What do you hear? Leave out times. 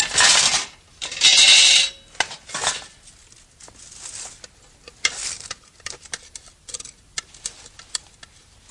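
Scrap junk being rummaged through and shifted.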